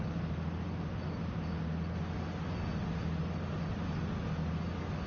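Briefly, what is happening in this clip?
Steady, loud mechanical drone in a chassis-dyno bay: a low, even hum under a broad hiss, with no revving. It is the noise of the car idling on the dyno and the shop's cooling fans.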